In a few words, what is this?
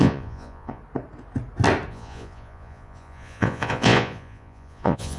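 wood knock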